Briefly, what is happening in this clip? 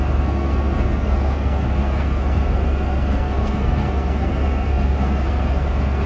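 Car cabin noise while driving on a paved highway: a steady low drone of engine and tyre noise that holds constant throughout.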